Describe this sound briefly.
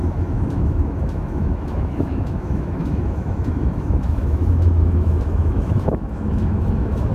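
Car driving along a road, heard from the moving car: a steady low rumble of road and wind noise.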